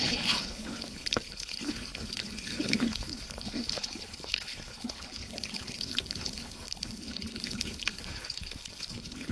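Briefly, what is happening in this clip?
Water heard from a camera held underwater: an irregular muffled gurgling and sloshing, with many scattered sharp clicks and crackles.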